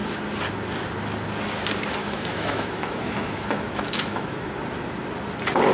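Plastic packaging bag and cardboard box being handled: scattered light rustles and clicks, then a loud burst of plastic crinkling near the end. A steady low hum runs underneath.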